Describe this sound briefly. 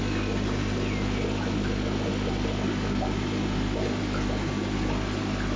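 Steady electric hum of aquarium pumps and filtration equipment.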